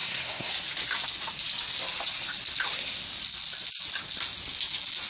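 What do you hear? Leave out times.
Garden hose nozzle spraying a stream of water onto wet concrete.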